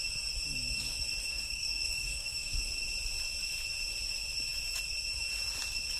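Insects droning outdoors: a steady, unbroken high-pitched chorus that holds two even tones.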